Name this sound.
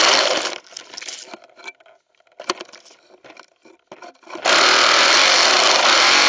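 saw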